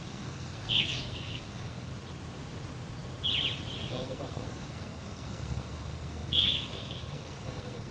Tv. Primeira Brejinhos, Cruz das Almas - BA, 44380-000, Brasil - Frente ao Pavilhão CCAAB da UFRB
Captação realizada através do recurso de celular acoplado em lapela. Captação realizada em uma manhã ensolarada, período pandêmico, sem aulas regulares na UFRB.